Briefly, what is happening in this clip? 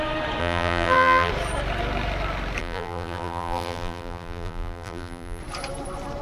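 Busy street traffic heard from a moving motorcycle.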